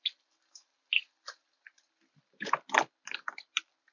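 Plastic zip-top bag crinkling and rustling in short crackles as strips of meat are pulled from it with tongs, with a denser flurry of crinkling about two and a half seconds in.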